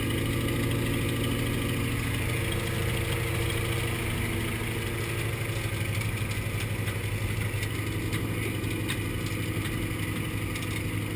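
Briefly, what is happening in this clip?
Antonov An-2's nine-cylinder radial engine running steadily, heard from inside the cabin as a deep, even drone.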